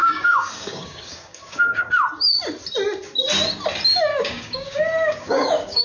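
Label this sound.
dog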